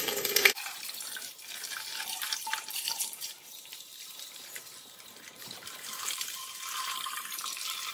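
Engine coolant draining from the cooling system of a Yamaha Grizzly 700 ATV into a container held underneath, with the radiator cap cracked open. A louder pour drops off abruptly about half a second in, leaving a faint trickle with a faint tone that slowly rises.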